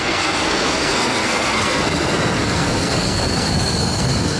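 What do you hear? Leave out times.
Twin-jet airliner passing low, its engines a loud steady rush with a slowly falling whine.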